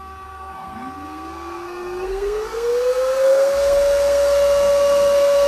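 BlitzWolf BW-AR182 cordless stick vacuum switched on: its motor whine rises in pitch over about three seconds as it spins up, then holds a steady pitch over a rush of air.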